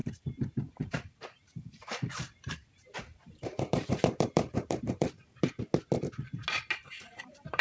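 Mallet tapping a marble strip down into its mortar bed: scattered knocks, then a quick run of taps about three and a half seconds in, with scraping of a shovel in wet mortar in between.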